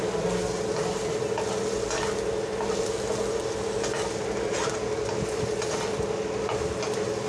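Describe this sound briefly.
Peeled parwal (pointed gourd) pieces frying in oil in a nonstick pan, sizzling, while a spatula scrapes and knocks against the pan at irregular intervals as they are turned. A steady hum runs underneath.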